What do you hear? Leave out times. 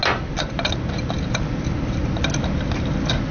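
Sharp metallic clicks and clacks of an AR-style rifle being handled and made safe.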